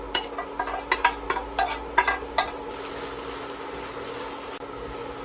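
A wooden spoon knocks and scrapes against a frying pan as kimchi and sausage are stir-fried, in a quick run of about ten knocks over two seconds. After that come a steady frying sizzle and a light hum while the rice is stirred.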